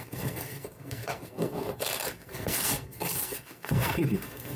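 Cardboard box being handled and pried open by hand: irregular rubbing and scraping of the cardboard, with a sharp scrape near the end that is the loudest sound.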